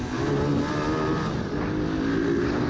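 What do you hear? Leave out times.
A 125 cc ATV's single-cylinder engine heard from the machine itself at close range.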